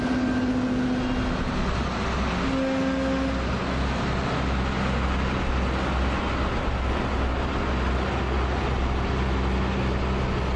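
Diesel engines of New Holland combine harvesters running as the machines drive along the road, a steady deep rumble. A steady tone sounds twice in the first four seconds, and the sound cuts off abruptly near the end.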